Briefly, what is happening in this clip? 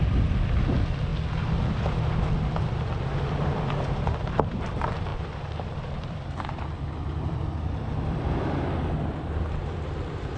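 Pickup truck engine idling steadily, a low rumble with wind buffeting the microphone.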